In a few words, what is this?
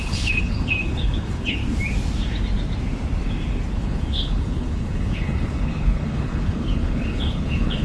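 bird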